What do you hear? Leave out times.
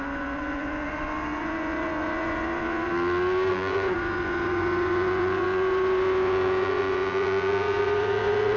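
Sport motorcycle engine at racing speed, heard from on board with wind rush on the microphone.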